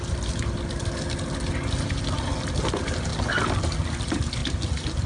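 A steady low rushing noise like running water, with a few brief faint sounds in the second half.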